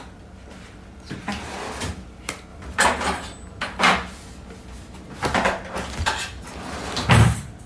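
Scissors snipping and scraping through the top of a small cardboard box, with rustling as the box is handled. There is a louder thump about six and a half seconds in.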